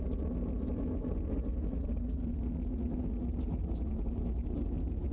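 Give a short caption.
Steady, loud low rumbling drone with a humming tone in it, of unknown source: one of the 2011 'strange sky sounds' heard coming from the sky with nothing in view to make it.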